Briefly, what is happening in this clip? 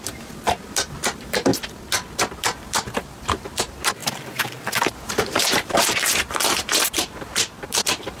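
Slime being poked and pressed by fingers, giving quick runs of sticky clicks and pops as air pockets in the slime burst.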